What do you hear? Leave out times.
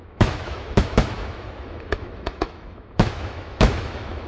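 Aerial firework shells bursting: a steady run of crackling and pops.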